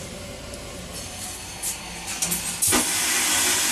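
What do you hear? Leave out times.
LIRR M9 railcar restroom toilet flushing.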